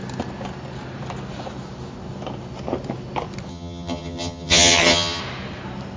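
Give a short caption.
A cordless drill/driver run in two short bursts, driving screws to fasten a plastic fan shroud onto an aluminum radiator, after a few light knocks of the shroud being set in place.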